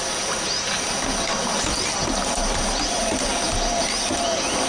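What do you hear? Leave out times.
Outdoor insect ambience: a steady high insect drone with an evenly pulsing higher chirp, and a few light knocks and creaks as people move about in a wooden rowing boat.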